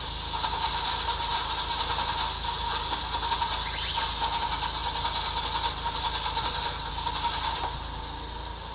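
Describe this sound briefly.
High-pressure drain jetter at work: a loud, steady hiss of water jetting from the nozzle inside a drain pipe, over a steady machine hum.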